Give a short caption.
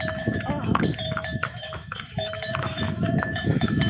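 Mule's harness bell ringing steadily as the animal walks.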